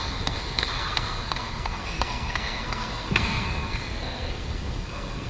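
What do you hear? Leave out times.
Badminton rackets striking shuttlecocks in rallies on several courts of a large hall: sharp, irregularly spaced pops, with short high squeaks of players' shoes on the court mats.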